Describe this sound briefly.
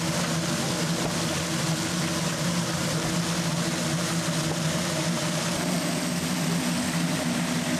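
Busy fish-grilling stall ambience: a steady low machine hum under a dense hiss, with people's voices in the background.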